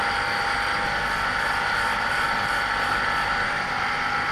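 Abrasive belt on a polishing machine running while a bare-metal golf iron head is held against it to cut out dents and marks: a steady whirring hiss with a few constant tones.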